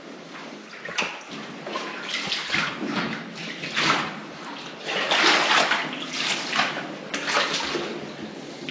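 Irregular splashing and sloshing of footsteps wading through shallow water, a noisy burst every second or so.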